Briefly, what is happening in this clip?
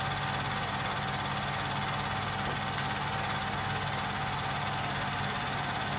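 Film projector running steadily: an even mechanical hum with several steady tones and no change in pitch or level.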